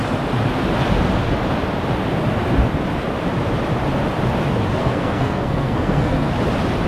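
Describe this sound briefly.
Whitewater rapids of a mountain river rushing and churning around a sweep boat, a steady, unbroken noise of water, with wind buffeting the microphone.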